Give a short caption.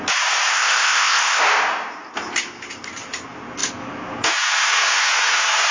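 Glock 19 pistol fitted with an auto sear firing fully automatic at a cyclic rate of about 1,200 rounds a minute.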